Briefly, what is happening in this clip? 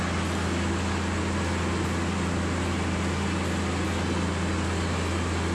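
Tigercat 718E wheeled feller buncher's diesel engine running steadily with a low drone, while its tyres churn through deep flood water with continuous splashing.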